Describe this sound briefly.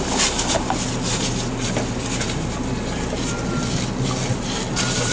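Dry fallen leaves rustling and crackling under brown bears' paws as they scuffle and root through the leaf litter, in irregular bursts.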